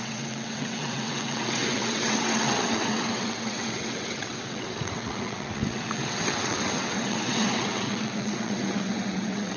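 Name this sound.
speedboat engine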